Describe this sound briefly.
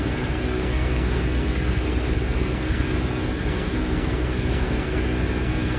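Steady drone of a C-17 Globemaster in flight as heard on the flight deck: the four turbofan engines and airflow make a constant low hum with a few steady tones under an even hiss.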